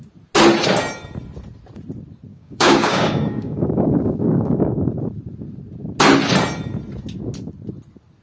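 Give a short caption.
An AK-101-pattern Kalashnikov rifle (Saiga .223) fired semi-automatically.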